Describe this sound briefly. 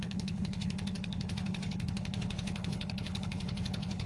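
Fishing boat's engine running loudly and steadily.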